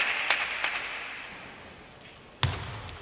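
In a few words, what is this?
applause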